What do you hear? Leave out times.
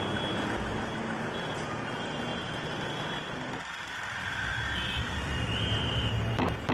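A person banging on a closed flat door with open palms.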